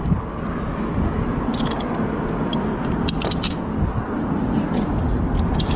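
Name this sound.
snap hook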